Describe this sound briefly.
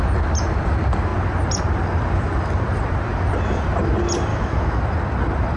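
A small bird chirping.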